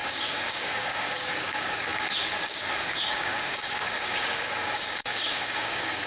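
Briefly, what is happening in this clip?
Grasshopper chirping.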